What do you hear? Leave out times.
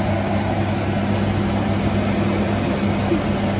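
Induction hob running with a steady low hum and fan noise, under the hiss of a covered pan of greens and shrimp cooking.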